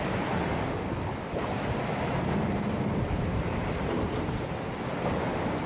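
Wind buffeting the microphone over the wash of the open sea, a steady rushing noise.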